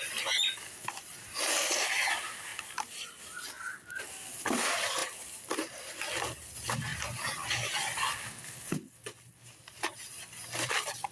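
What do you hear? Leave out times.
Hands squeezing and crumbling clumps of damp dirt in a plastic basin: irregular gritty crunching and crackling with sharp little clicks as the clumps break and drop back.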